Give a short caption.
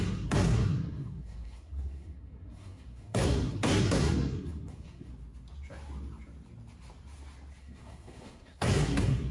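Open-hand palm strikes smacking a handheld focus pad in quick chain bursts of two or three hits.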